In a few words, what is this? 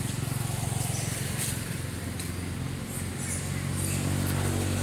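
motor vehicle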